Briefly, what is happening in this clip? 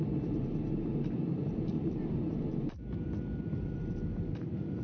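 Steady in-flight drone inside the cabin of an Airbus A320-family airliner: jet engine and airflow noise heard at a window seat.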